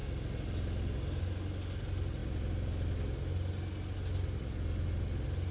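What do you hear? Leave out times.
Wright StreetLite single-deck bus running, heard from inside the passenger cabin: a steady low rumble of engine and road noise.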